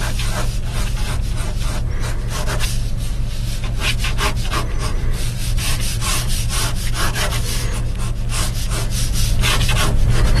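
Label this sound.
pen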